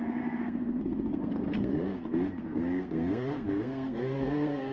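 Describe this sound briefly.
Small 50cc two-stroke moped engine revving up and down as the bike picks its way over rough ground, its pitch rising and falling, with some clatter from the bike.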